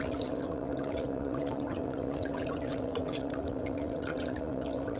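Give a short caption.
Steady trickling pedicure water with a low steady hum beneath it. A few sharp clicks of steel nail nippers at a big toenail's edge cut through it.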